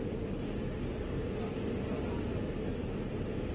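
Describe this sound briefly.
Passenger ship under way: a steady rush of foaming water along the hull, mixed with a low drone from the ship.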